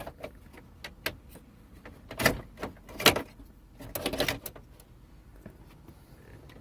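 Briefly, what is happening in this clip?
Car keys jangling on the ring at the ignition.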